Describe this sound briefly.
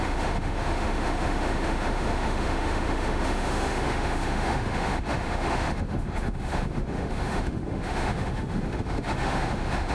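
Heavy truck engines running steadily at close range during a tow recovery of a fire engine.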